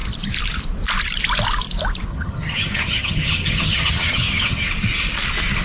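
Outdoor riverbank ambience: birds chirping in short, quick falling calls, over a steady high insect drone, with a few sharp clicks near the end.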